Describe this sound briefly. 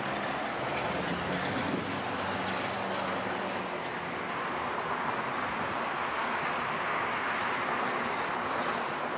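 Steady city street traffic noise.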